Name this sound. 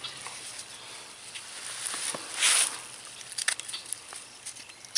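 carving knife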